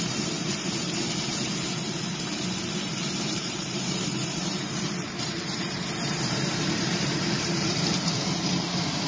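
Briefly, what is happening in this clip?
Miele induction cooktop's integrated downdraft extractor fan running steadily, drawing off steam, with food frying in a pan on the hob.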